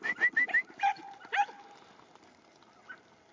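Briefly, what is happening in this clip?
Podenco hunting hounds yelping and giving short barks in scattered bursts.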